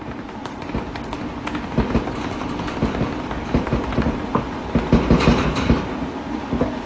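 A hand patting and scratching a cat's lower back at the base of its tail: a fast, irregular run of soft thumps that grows louder, busiest about four and a half to five and a half seconds in.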